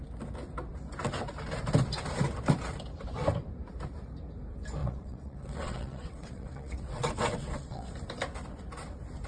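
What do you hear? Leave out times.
Pet rats nibbling and crunching a treat held in the fingers: irregular small crunches, clicks and rustling, with a few louder bites.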